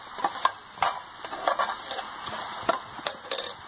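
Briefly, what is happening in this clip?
Perforated steel skimmer scraping and knocking against a steel pot while frying onions and spice paste are stirred.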